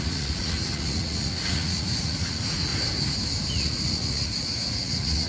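Steady, high-pitched chorus of insects buzzing, with a single short chirp about three and a half seconds in.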